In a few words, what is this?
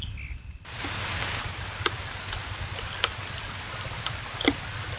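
bird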